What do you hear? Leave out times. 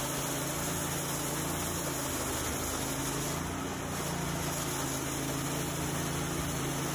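Portable band sawmill running steadily as its saw head travels along a log, cutting it.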